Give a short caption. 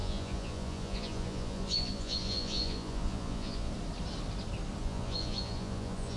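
Bird chirping.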